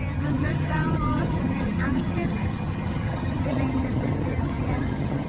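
City street traffic: a steady low engine rumble of passing and idling vehicles, mixed with the voices of people nearby, starting abruptly just after the start.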